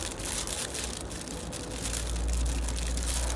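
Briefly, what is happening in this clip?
Crinkling and rustling of a clear plastic bag and shredded paper packing filler being handled by hand, with many small irregular crackles.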